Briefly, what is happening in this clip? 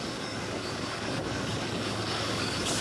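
Hino and Nissan UD three-axle diesel trucks labouring up a steep grade under heavy load, engines running hard in low gear as they pass close by. The engine note climbs slowly.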